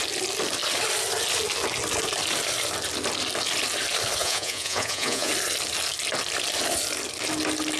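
Chicken pieces and spiced tomato masala frying in a steel kadai with a steady sizzling hiss. A wooden spatula stirs and scrapes through them, knocking lightly against the pan. This is the bhuna stage, with the ground spices being fried into the chicken.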